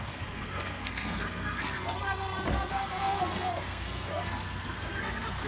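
Steady low hum of an idling vehicle engine, with voices talking in the background and a single knock about two and a half seconds in.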